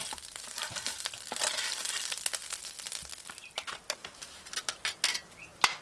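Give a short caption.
Hot oil sizzling and crackling in a wok as fried shallots, garlic, chillies and small shrimp are scraped and scooped out with a perforated metal skimmer.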